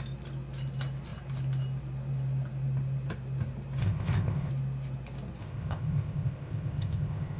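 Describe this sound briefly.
Irregular small metallic clicks and ticks of a screwdriver working the spring-clip screws on the back of a graphics card, over a low steady hum that drops out briefly a few times.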